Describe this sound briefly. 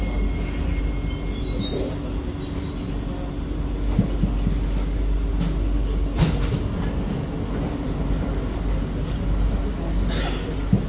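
Kawasaki-Sifang C151B metro train pulling to a stop at a platform.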